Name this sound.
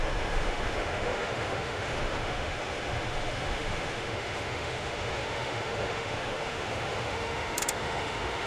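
freight train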